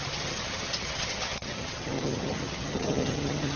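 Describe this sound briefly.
Steady heavy rain with low rolling thunder that swells and fades.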